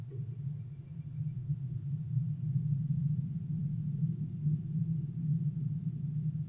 Klondike Park Lake Bridge Labadie Hum, Augusta, Missouri, USA - Labadie Hum
Hydrophone used as contact mic attached to metal bar of bridge that sits on frozen lake surface captures hum of Labadie Energy Center.